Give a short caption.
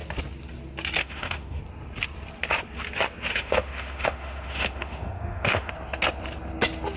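Stones clacking and knocking in irregular sharp strikes as they are handled and set into a stone-and-mud wall, a few strikes much louder than the rest, over a low steady hum.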